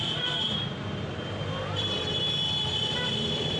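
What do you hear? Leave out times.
Vehicle horns honking again and again in busy street traffic.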